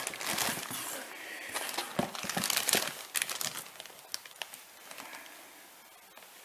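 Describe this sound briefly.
Clear plastic bags wrapped around coiled cables crinkling and rustling as they are handled in a cardboard box.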